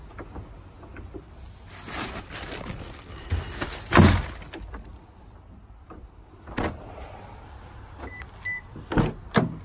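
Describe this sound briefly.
A string of knocks, clunks and rustles from objects being handled, over a low steady hum.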